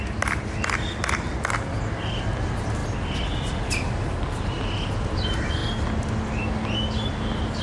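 Tennis ball knocks on an outdoor hard court: a quick series of sharp knocks in the first two seconds, a few more a couple of seconds later as the rally goes on. Steady crowd murmur with short bird chirps throughout.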